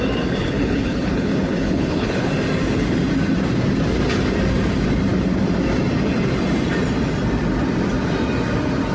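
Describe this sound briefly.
A double-stack intermodal freight train's well cars rolling through a grade crossing, heard from inside a car: a steady rumble and clatter of wheels over the rails.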